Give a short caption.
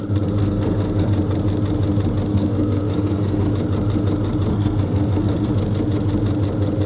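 Sewing machine running at speed, stitching a rolled hem through thin hammock fabric with a fast, even needle rhythm.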